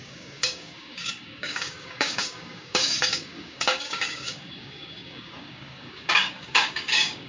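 Utensil clinking and scraping against dishes as chopped capsicum is tipped into a glass bowl, in a run of short sharp clinks with a pause of about two seconds before a last cluster near the end.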